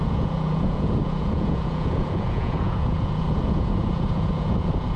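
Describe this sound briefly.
Small motorcycle engine running steadily while riding, over a constant rush of road and wind noise.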